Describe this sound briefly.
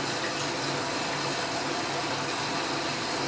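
Whirlpool Primo 1406 UM front-loading washing machine in its rinse cycle, the motor turning the drum while water and wet laundry slosh inside, steady throughout.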